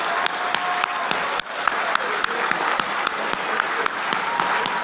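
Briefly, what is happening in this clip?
Audience in a large hall applauding.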